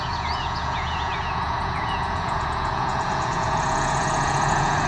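Large farm tractor engine running steadily while pulling a seed drill through the field, growing a little louder over the few seconds.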